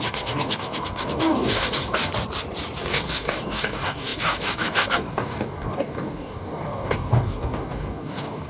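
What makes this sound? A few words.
drawing on paper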